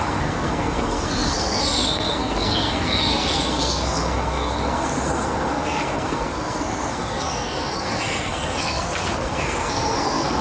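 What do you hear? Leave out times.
Outdoor ambience.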